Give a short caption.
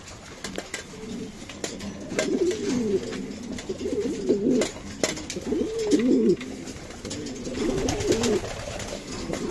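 Buchón Valenciano pouter pigeons cooing over and over, each phrase a low, wavering, throaty coo.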